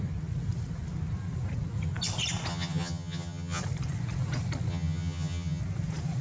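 Outdoor ambience: a steady low hum with scattered short rustles and clicks. The loudest is a brief rustle about two seconds in.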